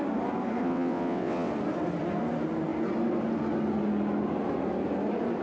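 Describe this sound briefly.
Engines of several Lightning Sprint race cars running together as the pack circulates the dirt speedway. Their pitches rise and fall with the throttle.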